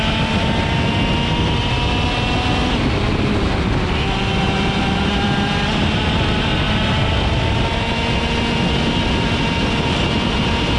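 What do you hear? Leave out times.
IAME X30 125cc two-stroke kart engine at racing speed.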